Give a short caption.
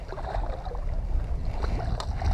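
Wind rumbling on the microphone over water lapping at a bass boat's hull, with a few sharp ticks.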